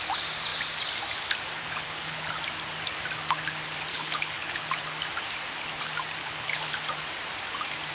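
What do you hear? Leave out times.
Shallow forest stream trickling gently over stones.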